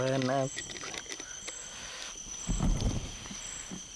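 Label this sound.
footsteps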